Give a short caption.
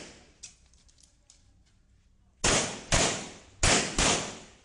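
Handgun shots, about fifteen in all.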